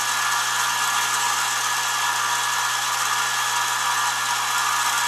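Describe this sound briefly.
Rollback tow truck's hydraulic winch running steadily, paying out cable to let a car down the tilted bed.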